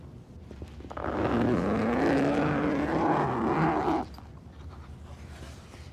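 Zipper of a body bag pulled open in one long rasp of about three seconds, starting about half a second in and stopping suddenly.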